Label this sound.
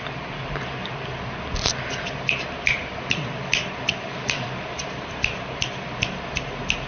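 clicks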